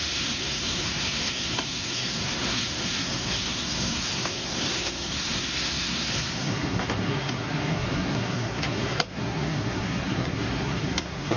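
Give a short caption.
Steady factory-floor noise: a loud hiss over a low rumble, with a few faint clicks.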